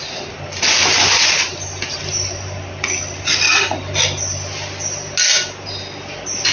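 Metal serving tongs faintly scraping and clicking against a ceramic plate as pieces of sweets are set down, in a few short scrapes and taps.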